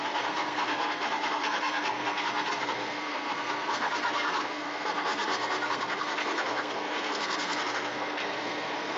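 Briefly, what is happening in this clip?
Pen scratching on paper in a fast run of short strokes, shading a drawing, with brief busier spells.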